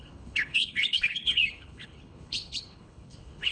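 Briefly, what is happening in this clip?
Red-whiskered bulbul singing.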